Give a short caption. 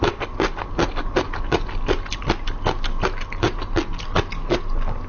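Close-miked crunchy chewing of rehydrated gongcai (celtuce stem strips): a rapid, continuous run of crisp crunches.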